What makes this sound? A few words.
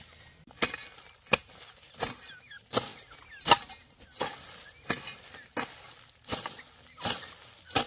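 chopping tool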